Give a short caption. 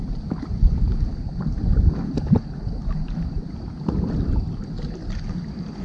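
Lakeside ambience.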